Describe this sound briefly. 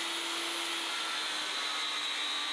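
Electric abrasive grinder running under load, a steady hiss of the abrasive grinding the workpiece over the motor's hum, which sags and recovers in pitch as the work is pressed in and eased off.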